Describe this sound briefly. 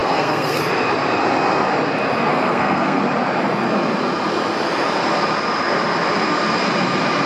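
Jet airliner engines running steadily with a high whine, from an Airbus A320-family jet moving along the runway.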